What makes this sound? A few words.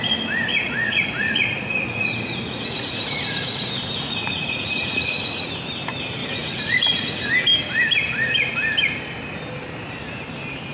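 turkey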